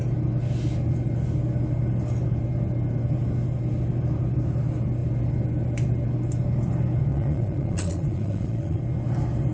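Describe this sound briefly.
A steady low hum, with faint scattered clicks of metal tweezers setting small pins into a padlock core as it is put back together.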